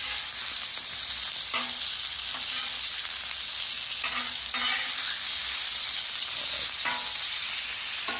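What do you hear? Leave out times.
Chicken wings sizzling in garlic Parmesan butter on a hot Blackstone flat-top griddle, a steady high hiss. A metal spatula scrapes and clicks on the steel griddle top at irregular intervals as the wings are pushed and turned.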